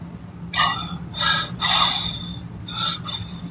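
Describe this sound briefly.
A man breathing hard through his nose and mouth: about five short noisy sniffs and gasping breaths, the first the loudest, over a faint steady low hum.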